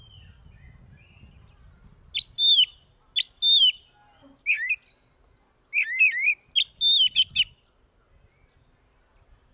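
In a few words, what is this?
magpie-robin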